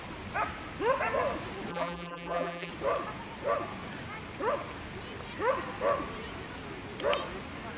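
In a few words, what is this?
dog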